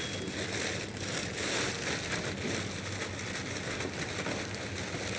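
Travelator drive machinery running with a steady mechanical noise and a low hum, and one sharp click near the end.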